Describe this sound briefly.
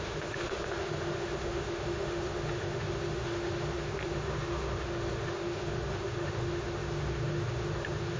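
Diaphragm booster pump of a Vertex Puratek Deluxe reverse-osmosis/DI water filter running with a steady hum.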